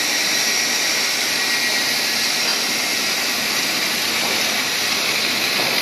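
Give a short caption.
Water jet vacuum ejector in operation: a steady rushing hiss of pumped water driven through the ejector and discharging into an open tank.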